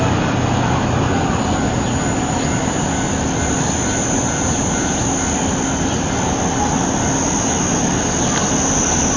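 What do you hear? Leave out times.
A chorus of cicadas keeps up a steady, high chirring drone. Under it, a Hankyu electric train approaches the platform faintly.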